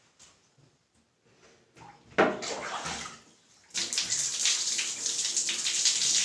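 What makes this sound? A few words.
pouring water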